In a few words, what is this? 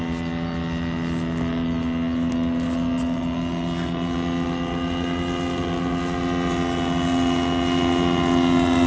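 RC airplane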